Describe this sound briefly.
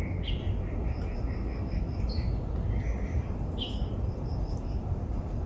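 Small animals calling at a pond.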